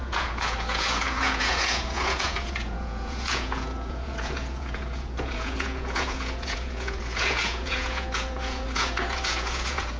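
Wrapping paper being handled, crinkling and rustling in irregular bursts with a few sharp clicks, over a steady low hum.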